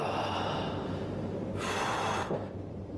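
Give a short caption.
A man breathing hard through the effort of one-arm dumbbell curls.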